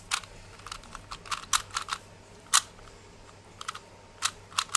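Plastic 3×3 Rubik's Cube being turned by hand, its layers clicking in quick, irregular runs, with a few clicks close together about two seconds in and again near the end.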